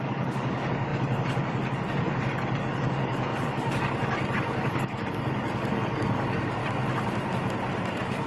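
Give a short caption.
Steady cab noise of a semi-truck cruising on the highway: a diesel engine drone mixed with tyre and wind noise.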